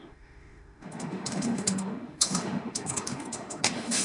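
Typing on a computer keyboard: quick runs of key clicks starting about a second in, with a sharper keystroke near the middle.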